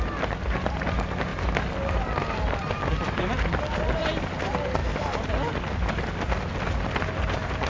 Le passage des 2500 engagés des 10km du lac, course à pied organisée par l'ASA Aix-les-bains depuis de nombreuses années. à 1000m du départ.
France métropolitaine, France, 4 September 2022